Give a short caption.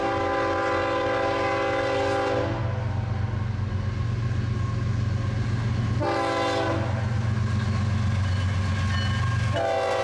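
Locomotive air horn sounding a chord in the grade-crossing pattern.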